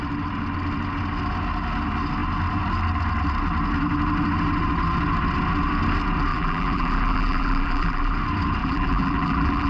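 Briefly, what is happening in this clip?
Harley-Davidson Sportster 883's air-cooled V-twin engine running as the bike pulls away and rides along.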